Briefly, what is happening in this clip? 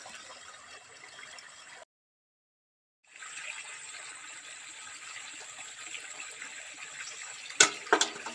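Water trickling steadily in a concrete drain.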